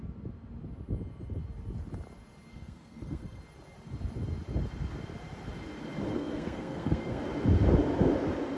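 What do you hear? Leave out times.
Saitama New Shuttle 2020-series rubber-tyred guideway train pulling away from the station, its running noise building with a faint rising whine as it accelerates.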